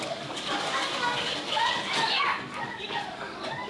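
Background voices of other people talking, high-pitched like children's voices, with the loudest, higher calls a little after two seconds in.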